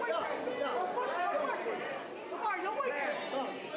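Ringside crowd chatter: several voices talking and calling out at once, overlapping, with no single speaker standing out.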